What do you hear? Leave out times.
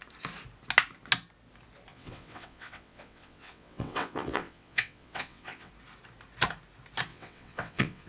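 A small metal tool scraping and tapping against the plastic cyclone cones of a Dyson DC62 vacuum as caked dust is picked out: a run of irregular clicks and short scratches.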